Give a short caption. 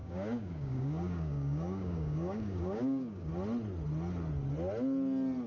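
Polaris Khaos 9R snowmobile's 850 two-stroke twin revving up and down over and over as the throttle is worked while riding.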